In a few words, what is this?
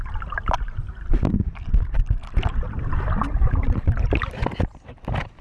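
water splash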